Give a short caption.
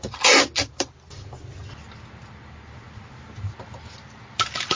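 Packing and handling noises: bubble wrap and plastic wrap crinkling in a cardboard box.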